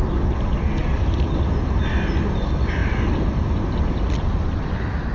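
Two short harsh bird calls, a little under a second apart, over a steady low rumble.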